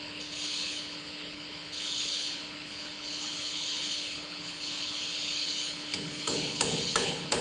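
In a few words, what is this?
hammer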